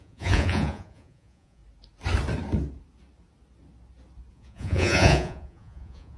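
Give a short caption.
A dog and a cat play-fighting on a rug.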